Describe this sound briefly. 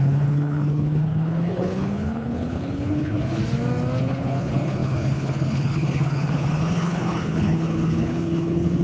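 Cars accelerating hard past on a race circuit one after another, their engines revving up in pitch through the gears.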